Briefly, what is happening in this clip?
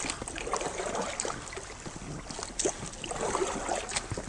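Kayak paddle strokes in river water.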